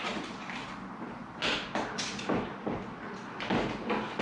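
A series of sharp knocks and clacks at irregular intervals, about eight in all, from plastic window-fitting packers and UPVC frame parts being handled and knocked about.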